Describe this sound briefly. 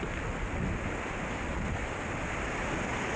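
Water rushing and slapping against a canoe's hull as it is paddled through choppy river water.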